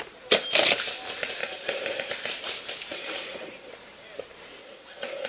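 Three sharp cracks in quick succession about half a second in, followed by lighter scattered ticks and rustling.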